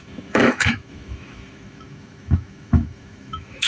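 Stuffed bread being pressed down into egg batter in a ceramic bowl by hand: a few brief soft knocks and handling noises, the loudest a quick pair about half a second in, over an otherwise quiet room.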